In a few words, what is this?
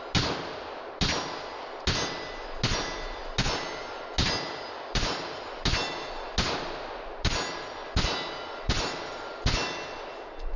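pistol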